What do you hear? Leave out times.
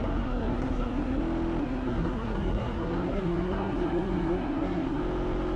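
Honda CBR500R's parallel-twin engine running on the move, its pitch rising and falling as the throttle is worked through the bends.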